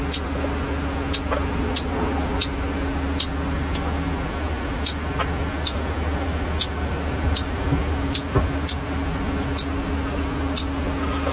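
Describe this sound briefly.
Small bonsai scissors snipping off the new shoot tips of a Sekka hinoki cypress during bud-cutting pruning.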